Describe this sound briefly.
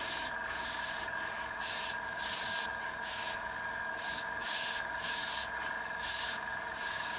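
Airbrush spraying paint in repeated on-off bursts of hiss, mostly short.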